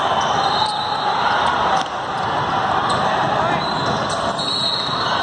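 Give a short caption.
Youth basketball game sound: a basketball bouncing on the court over a steady hubbub of many voices from players and spectators across a crowded hall.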